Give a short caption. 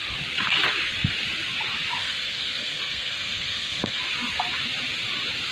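A hand feeling through a shallow muddy pool of stream water, searching for shrimp.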